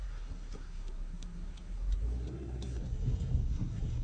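Car engine and road rumble heard from inside the cabin as the car creeps along behind a runner, growing louder after about three seconds. A light, regular ticking runs through it, about three ticks a second.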